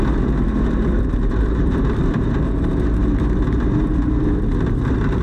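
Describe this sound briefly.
Race-prepared Chevrolet Camaro's engine running hard at speed, heard loud from inside the stripped, caged cabin together with road and wind noise. The engine note rises and falls with throttle.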